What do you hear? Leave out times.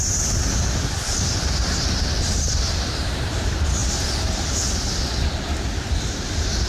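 Hurricane wind gusting with rain, a high hiss over a low rumble of wind buffeting the microphone.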